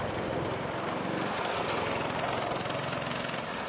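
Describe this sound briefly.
Small go-kart engine running continuously as the kart drives along the track, a steady rapid buzzing rattle of engine pulses.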